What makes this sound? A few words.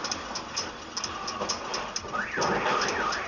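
car alarm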